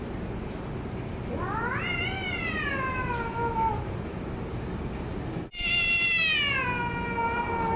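A domestic cat yowling during a standoff with another cat: two long drawn-out calls, the first rising then falling, the second louder, starting high and sliding down.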